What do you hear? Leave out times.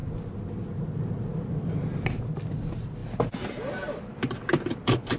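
Steady engine and road hum inside a moving car's cabin.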